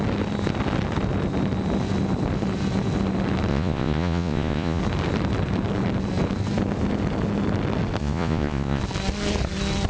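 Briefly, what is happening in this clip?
Quadcopter's electric motors and propellers spinning steadily while it sits on the ground, close to the microphone, with the propellers' wind on the microphone.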